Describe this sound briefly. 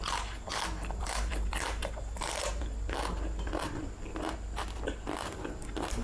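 Close-up crunching of raw water spinach stems being bitten and chewed, with crisp snaps of stalks broken by hand.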